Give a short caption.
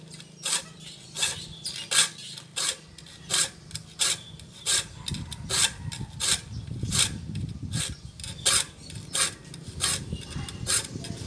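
Saw file rasping across the teeth of a wood handsaw clamped in a vise, in quick, regular strokes one after another, sharpening the teeth back to their original shape.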